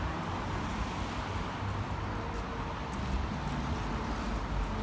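Street traffic noise: a steady rumble of cars passing on a city road.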